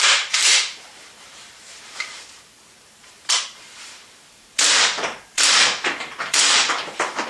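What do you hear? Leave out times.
WE MSK gas blowback airsoft rifle handled and fired in single shots: a string of about ten sharp clacks and cracks at uneven intervals, each with the bolt slapping back.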